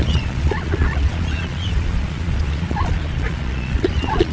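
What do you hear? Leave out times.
Mallard ducks and mute swans with a cygnet feeding at close range: soft, quick strings of short high calls come and go, mixed with brief clicks of bills pecking, over a steady low rumble.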